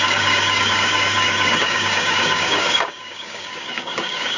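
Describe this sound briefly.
Bench drill running and its bit squealing as it bores through a metal brush-plate piece from a DC motor.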